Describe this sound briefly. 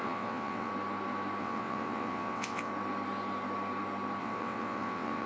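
Induction hob heating an empty cast-iron grill pan: a steady fan hum with a thin, constant whine, and a couple of light clicks.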